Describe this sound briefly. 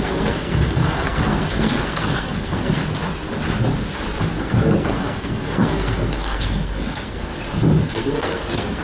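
Camera shutters clicking now and then over a low murmur of voices in a room.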